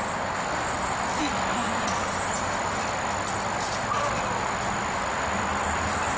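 Outdoor ambience: a steady hiss with a thin high tone held throughout and a few brief high chirps.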